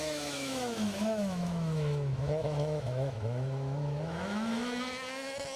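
Renault Clio rally car taking a hairpin: the engine revs fall as it slows for the bend, stay low through the turn, then rise again as it accelerates out.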